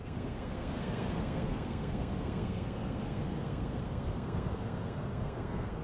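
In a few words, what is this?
surf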